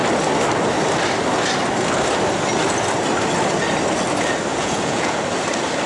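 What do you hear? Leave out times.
A long rake of narrow-gauge slate wagons rolling past, their iron wheels rattling and clicking steadily over the rails.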